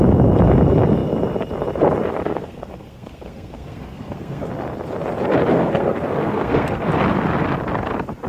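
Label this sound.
wind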